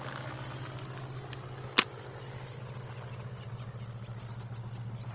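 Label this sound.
engine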